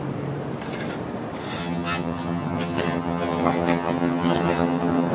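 Rustling, scraping and short crackles of a floral arrangement and its thin wire easel stand being handled and set back upright on brick paving.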